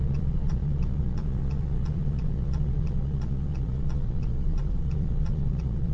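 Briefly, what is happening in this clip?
Steady low hum of a car heard from inside.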